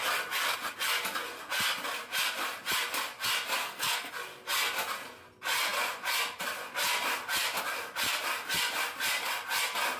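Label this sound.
hand saw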